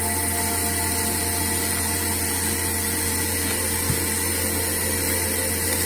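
Steady electrical mains hum throughout. Over it come a faint click about three and a half seconds in and a sharper click near the end, from a pry pick working along the edge of a smartphone's frame.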